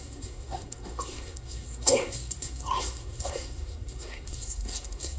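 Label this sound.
puppy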